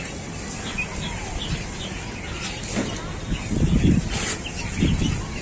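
Domestic chicks peeping in short, high, scattered chirps as they feed, with a few louder low, muffled noises partway through.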